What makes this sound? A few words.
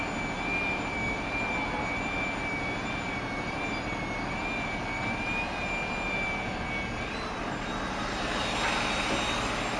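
engine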